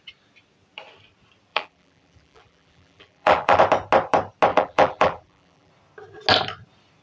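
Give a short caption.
Small plastic toy kitchen pieces clicking and knocking as they are handled and set down.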